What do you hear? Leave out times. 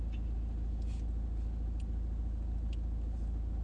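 Steady low rumble of car cabin noise heard from inside the car, with a few faint ticks.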